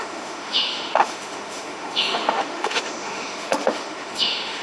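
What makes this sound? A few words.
animal call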